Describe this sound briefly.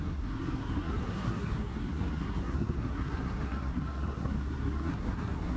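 Yamaha FZ-09's three-cylinder engine running while the bike is ridden, under a steady rush of riding wind over the microphone.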